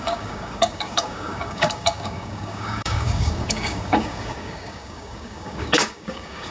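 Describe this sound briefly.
Small metal clicks and taps of parts being handled on a steel shaft adaptor fixed to a bandsaw motor shaft.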